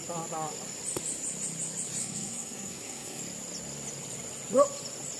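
Steady high-pitched insect drone at a tropical riverside, with a quick run of high chirps about half a second in. Brief snatches of distant voices come near the start and, loudest, about four and a half seconds in.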